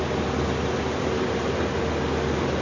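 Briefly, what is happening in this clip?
Steady industrial drone: an even hiss with several low humming tones that hold steady throughout.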